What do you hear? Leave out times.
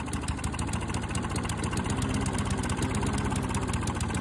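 Tecumseh lawn mower engine being started.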